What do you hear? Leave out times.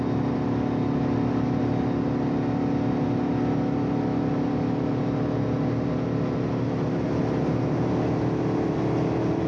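Heard from inside a 2007 MAN Lion's Classic CNG city bus under way: a steady whine in several tones from its noisy differential and rear-mounted Voith DIWA 864.3 automatic gearbox, over the running engine and road noise.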